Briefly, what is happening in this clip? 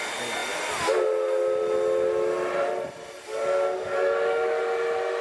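Steam whistle of CK124, a C12-class steam tank locomotive, sounding two long blasts, each a steady chord of several notes.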